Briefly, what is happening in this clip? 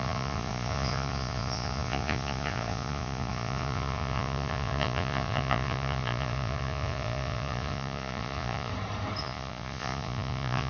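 New Holland E245 excavator's diesel engine running steadily as it works, with scattered light clatter of demolition rubble tipped into a truck.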